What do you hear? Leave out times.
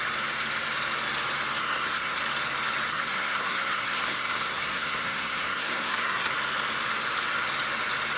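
P-51D Mustang's Packard Merlin V-12 engine running steadily in flight, heard from inside the cockpit. A strong, even hiss of rushing air lies over the engine's drone.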